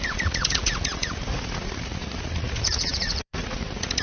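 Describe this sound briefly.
Dark-eyed juncos calling to each other at a seed feeder: clusters of quick, high, thin twittering notes that slide downward.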